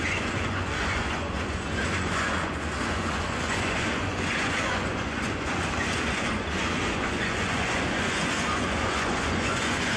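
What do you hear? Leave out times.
Freight train of intermodal wagons, hauled by electric locomotives, rolling past; the rumble grows steadily louder.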